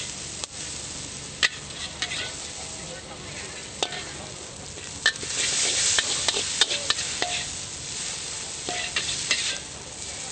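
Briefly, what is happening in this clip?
A metal spatula scraping and clanking against a wok as char kway teow (flat rice noodles) is stir-fried, over a steady sizzle.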